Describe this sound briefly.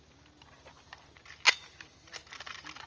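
Sig Sauer MPX 9mm pistol-carbine being handled: a series of sharp metallic clicks and clacks.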